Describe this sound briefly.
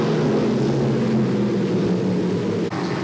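Several IMCA stock car V8 engines running together at part throttle as the field circles slowly under a caution, a steady mixed engine drone.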